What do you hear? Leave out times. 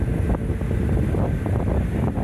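Strong wind buffeting the microphone, with a tour boat's engine running steadily underneath.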